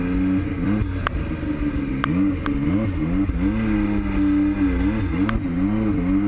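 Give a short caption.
1115cc Impulse-turbocharged Yamaha Nytro snowmobile engine, a four-stroke triple, revving up and down again and again as the rider works the throttle through the snow.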